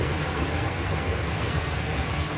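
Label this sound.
stream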